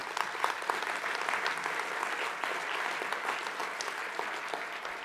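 Audience applauding: many hands clapping in a dense, steady patter that fades a little near the end.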